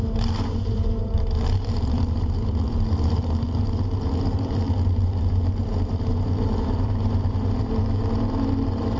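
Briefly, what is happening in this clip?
Chevrolet S-10 pickup's engine running loud and steady under a burnout test.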